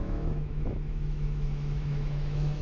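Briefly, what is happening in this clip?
Honda Civic Si's 2.0-litre K20 four-cylinder engine heard from inside the cabin while driving hard: its pitch holds, climbs and changes in steps several times as the gears and revs change.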